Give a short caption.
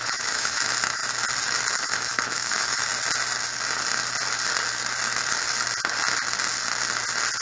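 Wire-feed welder arc crackling steadily as it runs a weld bead on steel tubing, over a steady low electrical hum.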